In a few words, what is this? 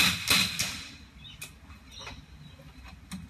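gunshot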